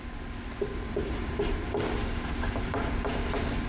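Dry-erase marker writing on a whiteboard: a string of short, irregular squeaks and scratches as a word is written out stroke by stroke.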